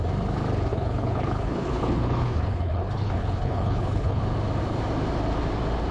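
Motorcycle engine running steadily at cruising speed.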